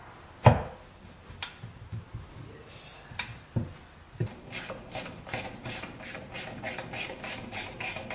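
Knocks and clunks of a fuel rail and injectors being fitted onto a BMW M20 aluminium intake manifold on a wooden bench, the loudest a sharp knock about half a second in. From about four and a half seconds in, a fast, even ticking at about four a second.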